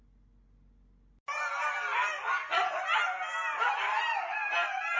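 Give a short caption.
A faint low hum.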